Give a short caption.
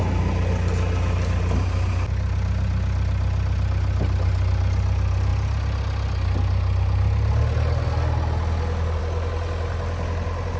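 Heavy diesel engine running steadily at low revs.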